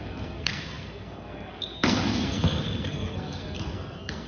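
Volleyballs being hit and smacking onto a wooden gym floor during play: several sharp slaps, the loudest about two seconds in, echoing in a large hall over a murmur of distant voices.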